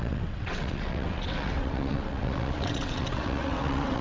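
Wind rumbling on the microphone of a bicycle rider's action camera while riding through traffic, with tyre and road noise and passing cars. A sharp rattle about a second in and a short cluster of clicks around three seconds.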